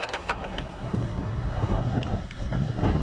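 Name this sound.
roller coaster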